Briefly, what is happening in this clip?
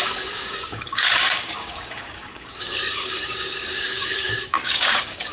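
Water from a tap running in stretches as tumbled agates are rinsed after a borax wash cycle.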